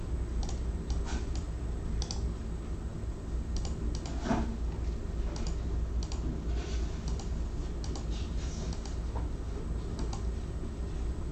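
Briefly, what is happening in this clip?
Irregular light clicking of typing on a computer keyboard, over a steady low hum.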